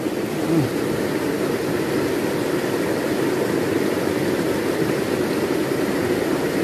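Shallow rocky stream rushing steadily over a small cascade.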